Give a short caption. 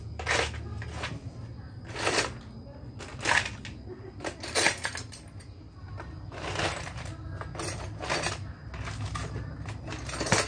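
Metal tools and small hardware clinking and clattering irregularly as someone rummages through a tool crate and a bucket of parts, with rustling between the clinks.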